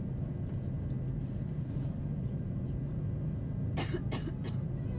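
Steady low rumble of an Airbus A340-300's cabin on the ground with its four CFM56 engines idling. About four seconds in, a few short sharp sounds come close together.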